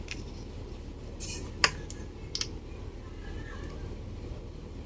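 A handful of light clicks and taps from small craft items being handled on a worktable, the sharpest about two seconds in, over a faint low steady hum.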